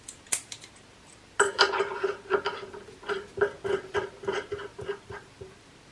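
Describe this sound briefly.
Collet nut being threaded by hand onto the nose of a 2.2 kW water-cooled CNC spindle.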